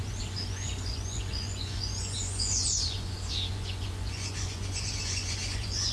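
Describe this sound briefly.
Many songbirds chirping and calling together in an evening chorus.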